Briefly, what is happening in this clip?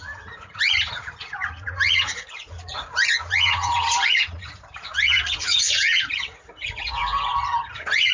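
Cockatiels giving harsh, rasping squawks in quick runs, call after call.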